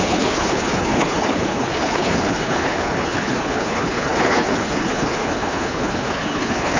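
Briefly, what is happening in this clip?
Tsunami water surging through a harbour and pouring over a quay wall: a steady, loud rush of turbulent water.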